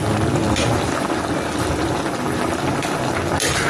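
A pot of coconut milk (gata) with papaya simmering, bubbling steadily. Two sharp clicks come about a second in and near the end.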